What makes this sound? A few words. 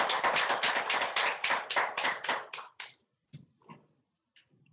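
applause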